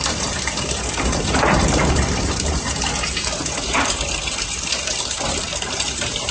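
A steady rushing noise with two sharp knocks, the louder about one and a half seconds in and a fainter one about four seconds in.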